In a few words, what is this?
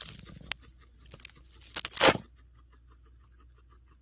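guinea pig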